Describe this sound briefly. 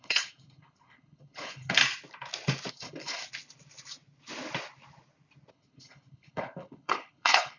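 Hands handling hockey trading cards and a metal Upper Deck card tin on a glass counter: irregular clicks, taps and rustles as the cards are set down and the tin is picked up and its lid opened.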